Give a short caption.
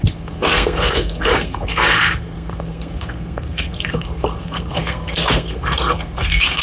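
Close-miked eating of a crawfish and mussel seafood boil.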